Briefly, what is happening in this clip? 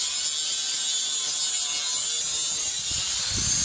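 Handheld angle grinder with an abrasive cut-off disc cutting through chainsaw bar steel: a steady, loud, high-pitched whine and grinding hiss, its pitch wavering as the disc bites under load.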